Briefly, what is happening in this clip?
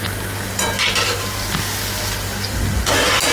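Shakkarpara dough pieces frying gently in oil in a metal kadai, a low steady sizzle.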